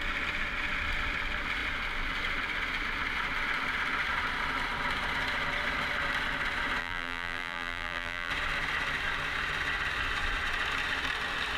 Braunschweiger Hafen, Mittellandkanal, Deutschland - Hafen Mittellandkanal
Braunschweiger Hafen, Mittellandkanal, Hydrophone, Lastschiff fährt vorbei.
Projekt: TiG - Theater im Glashaus: "über Land und Mehr - Berichte von einer Expedition zu den Grenzen des Bekannten". TiG - Theater im Glashaus macht sich 2013 auf zu Expeditionen in die Stadt, um das Fremde im Bekannten und das Bekannte im Fremden zu entdecken. TiG, seit 2001 Theater der Lebenshilfe Braunschweig, ist eine Gruppe von Künstlerinnen und Künstlern mit unterschiedlichen Kompetenzen, die professionell erarbeitete Theaterstücke, Performances, Musik und Videofilme entwickelt.
Niedersachsen, Deutschland, 15 April 2013